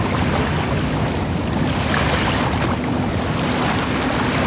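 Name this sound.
waves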